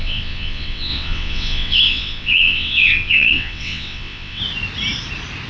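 Birds chirping all around, many short calls overlapping, with a loud run of about four quick chirps about one and a half seconds in.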